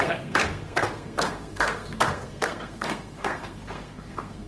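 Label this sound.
clapping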